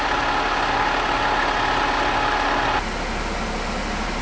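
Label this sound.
fire engine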